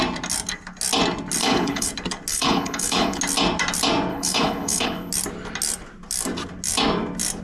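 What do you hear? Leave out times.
Hand ratchet wrench clicking as a rocker arm stud is unscrewed from the cylinder head of a Briggs & Stratton V-twin engine.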